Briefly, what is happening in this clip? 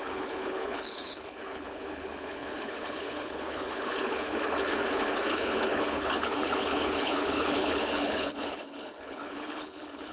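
Belt-driven drill press running at a spindle speed too fast for aluminum, its bit cutting through an aluminum AR-15 lower receiver: a steady motor hum under the noise of the cutting.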